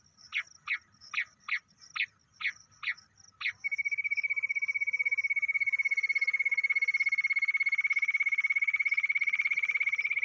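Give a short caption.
A recording of bush quail calls played back as a hunting lure. A quick run of rapid notes gives way to several spaced notes.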